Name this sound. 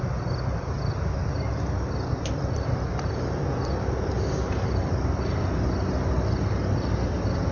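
cricket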